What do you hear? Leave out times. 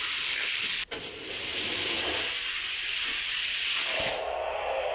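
Small die-cast cars rolling fast down a plastic Hot Wheels track, a rushing hiss that swells and fades several times.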